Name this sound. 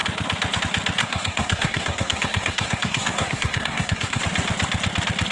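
tractor engine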